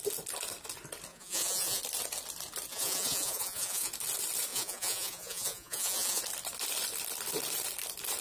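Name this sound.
plastic bag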